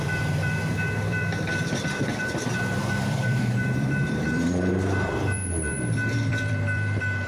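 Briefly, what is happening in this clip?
Grade-crossing warning bell ringing on and on in a quick regular beat.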